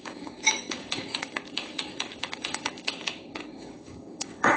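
A quick, irregular run of light clicks and taps, with one ringing clink about a second in and a louder clatter near the end.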